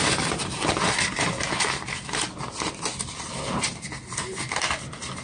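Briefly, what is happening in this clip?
Paper banknotes rustling and a clear plastic zip pouch crinkling as bills are handled and slid into the pouch in a ring binder. The sound is quiet and comes in short, scattered bursts of crackle and rustle.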